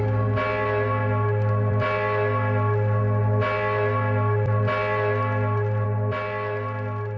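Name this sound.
church bell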